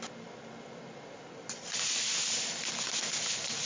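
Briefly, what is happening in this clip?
Kitchen prep sounds.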